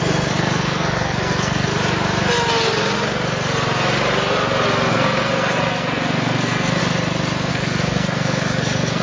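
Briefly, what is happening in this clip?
Riding lawn mower's small engine running steadily and loudly as the mower is driven over rough ground.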